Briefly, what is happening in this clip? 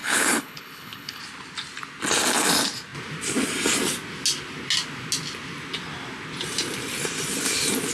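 A person noisily slurping and sucking up the last mouthfuls of jjajangmyeon (black-bean noodles) in a series of short slurps.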